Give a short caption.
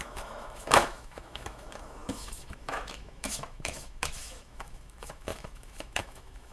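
A deck of oracle cards being shuffled overhand by hand: a continuous run of soft card-on-card slaps and clicks.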